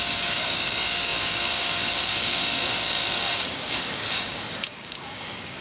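Kingtex industrial sewing machine running steadily at speed, then stopping about three and a half seconds in, followed by a few brief clicks.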